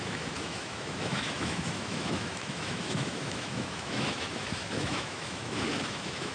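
Heavy rain and wind on a canvas lavvu tent: a steady rush of noise that swells every second or so.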